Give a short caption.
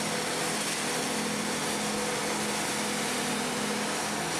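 Engine of tree-service equipment running steadily at constant speed, a continuous drone with a steady hum.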